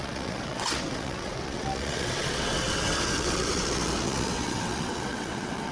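A car driving past close by over a level crossing, its engine rumble and tyre noise swelling and then fading, after a single sharp click about half a second in.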